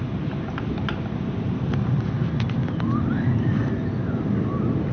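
A few faint, light metal clicks as the pad pin and its clip are worked out of a Yamaha LC135's rear brake caliper, over a steady low background hum.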